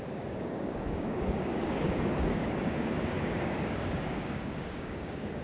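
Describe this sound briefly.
Ocean surf breaking and washing up a sand beach in slow surges.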